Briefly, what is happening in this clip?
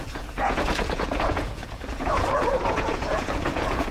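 Dogs barking over the rumble of wind and tyres on dirt from a mountain bike descending a dusty trail.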